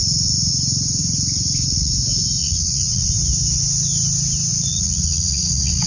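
Steady, high-pitched chorus of insects, with a low rumble of wind on the microphone underneath.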